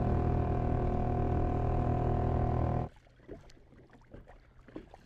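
Kayak's electric trolling motor running with a steady whine, cutting off abruptly about two and a half seconds in. A few faint ticks follow.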